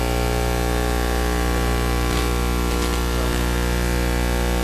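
Steady electrical mains hum with a faint hiss from the room's audio system.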